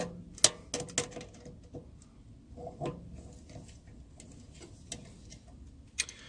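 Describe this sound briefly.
Adjustable spanner clicking against a pair of jam nuts as it is worked round and refitted to unscrew a threaded steel stud from a mini lathe.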